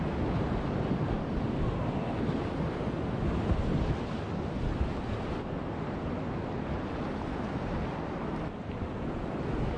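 Loud, steady rush of a shallow whitewater rapid churning close around a kayak's bow as it runs through.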